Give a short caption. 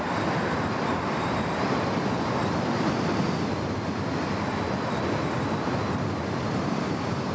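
Steady tyre and road noise of a car driving at speed on a multi-lane road.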